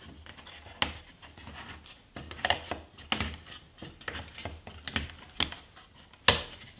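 Pine frame pieces being pushed and slid together by hand in their cross halving joints around a glass mirror: light rubbing with a scattering of small wooden knocks and clicks, one sharper knock near the end.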